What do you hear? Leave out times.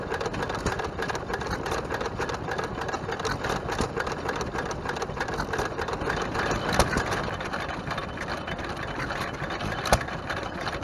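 Vintage stationary engines, among them a Bradford and a Hercules, running steadily with a quick, even beat of firing strokes and valve clicks.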